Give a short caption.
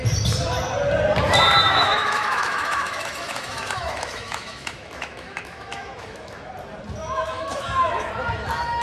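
Indoor volleyball rally in a reverberant gymnasium: the ball is struck repeatedly with echoing knocks, and players call out over background chatter.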